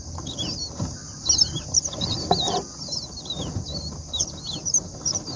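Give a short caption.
Common myna nestlings begging: a rapid, continual stream of thin, high squeaks over a steady high hiss.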